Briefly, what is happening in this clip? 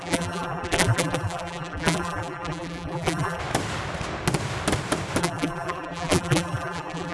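Kerala temple-festival fireworks (vedikkettu) going off in a dense barrage.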